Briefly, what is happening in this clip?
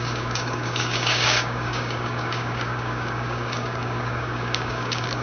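Microwave oven running with a steady low hum while eggs cook.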